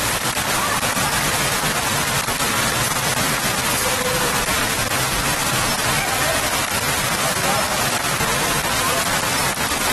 Soundscapes > Nature
Light Rain with Voices
Gentle rainfall with clearly defined raindrops, distant human voices, and soft courtyard ambience. Subtle urban presence and natural textures from a Georgian residential area. If you’d like to support my work, you can get all my ambience recordings in one pack on a pay-what-you-want basis (starting from just $1). Your support helps me continue creating both free and commercial sound libraries! 🔹 What’s included?